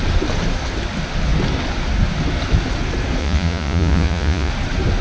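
Wind buffeting the camera microphone in a steady, uneven low rumble, with choppy water around the boat.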